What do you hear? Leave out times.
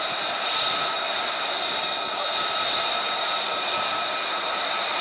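An F-35B Lightning II's F135 jet engine running at taxi idle.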